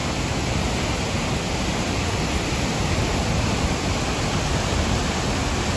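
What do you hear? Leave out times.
Tall waterfall in full flow: a loud, steady rush of heavily falling water and spray.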